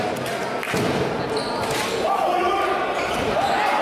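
Live sound of an indoor volleyball match in a large hall: a few sharp slaps of the ball being served and played, over continuous crowd noise with voices that swell to a held, chant-like sound about halfway through.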